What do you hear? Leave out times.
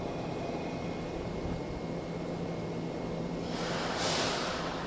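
Tsukuba Express electric train pulling out of an underground station: its traction motors give a whine of several tones that climbs steadily in pitch as it accelerates, over a steady hum.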